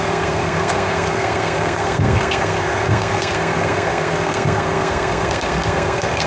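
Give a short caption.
A few soft knocks and clicks.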